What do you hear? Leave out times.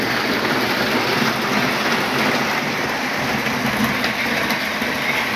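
Model train running on its layout track: a steady whir of the locomotive motor and the wheels on the rails.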